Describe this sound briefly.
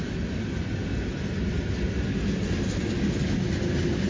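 Freight cars of a Canadian National train rolling past: a steady rumble of steel wheels on the rails, with a low hum that swells and fades a few times as the cars go by.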